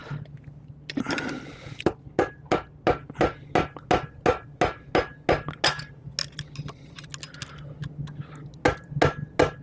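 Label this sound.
hammer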